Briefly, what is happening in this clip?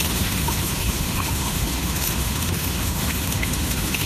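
Water trickling steadily over the stones of a small bird-pond waterfall, faint and even, with a few brief ticks here and there.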